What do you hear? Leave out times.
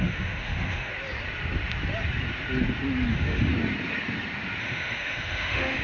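Business jet engines at taxi power.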